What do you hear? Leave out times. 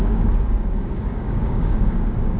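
Honda Civic e:HEV hybrid on the move, heard from inside the car.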